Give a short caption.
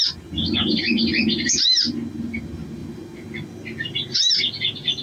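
Male olive-backed sunbird singing a fast, jumbled stream of high twittering chirps.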